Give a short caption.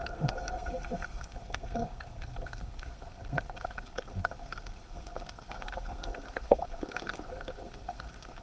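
Muffled underwater sound of shallow seawater heard through an action camera.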